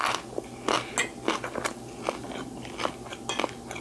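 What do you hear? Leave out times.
A person chewing and biting food close to the microphone: irregular soft crunches and mouth clicks.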